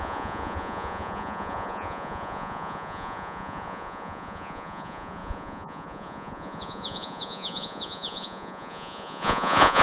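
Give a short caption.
Songbirds singing over a steady background rush.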